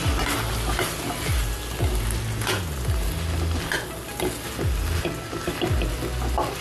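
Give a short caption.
Metal spoon stirring boiled black chickpeas into frying masala in a steel pan, with irregular scrapes and sharp clacks of the spoon against the pan.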